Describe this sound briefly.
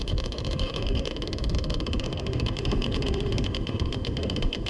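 Yamaha Grizzly 700 quad's engine running under way, its pitch rising and falling with the throttle.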